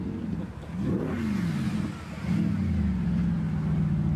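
A car engine revs briefly, its pitch rising and falling about a second in, then runs at a steady pitch and grows louder from about halfway through as the car drives past.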